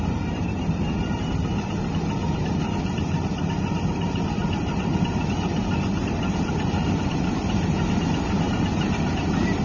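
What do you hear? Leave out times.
Jaswant 950 combine harvester running as it cuts wheat: a steady drone of engine and threshing machinery with a thin high whine.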